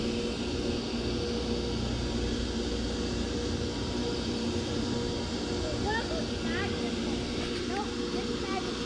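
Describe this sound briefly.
Steady machinery hum of constant pitch over a low rumble, like a generator or engine running in the shipyard.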